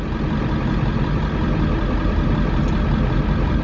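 Van engine idling, a steady low running sound heard from inside the cab.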